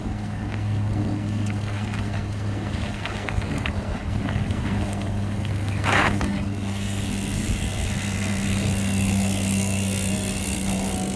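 Mountain bike passing on a dirt trail: a short, loud rush of tyre noise about five and a half seconds in, over a steady low hum, with a high hiss coming in just after.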